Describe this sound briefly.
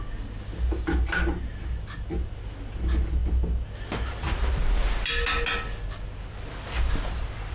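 Scattered sharp metallic clinks and knocks as new 70 mm cylinder barrels are worked down over the pistons and crankcase studs of a Fiat 500 two-cylinder engine.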